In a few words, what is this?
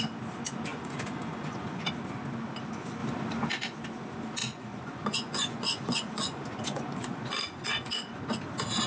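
spoon and bowl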